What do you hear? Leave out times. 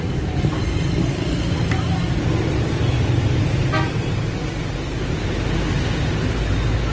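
Dense street traffic of motor scooters, motorbikes and cars passing below, a steady engine rumble with horns tooting.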